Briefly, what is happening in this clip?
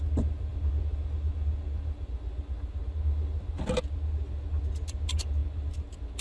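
A few short clicks and snaps from a hand wire stripper/crimper and small electrical wires being worked.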